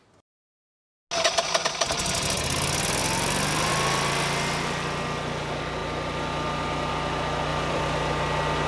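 A natural-gas Generac home standby generator's G-Force engine starts about a second in. It cranks briefly, catches, and runs up to a steady governed speed, with a whine that rises in pitch and then holds.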